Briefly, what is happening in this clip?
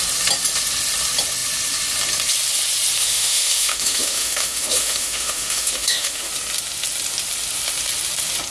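Onion and carrot pieces sizzling in oil in a stainless steel stockpot as they brown.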